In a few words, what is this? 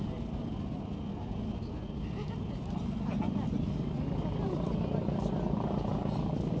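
motorcade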